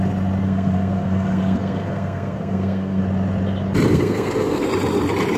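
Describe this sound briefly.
Kubota combine harvester's diesel engine and threshing machinery running steadily as it cuts ripe rice.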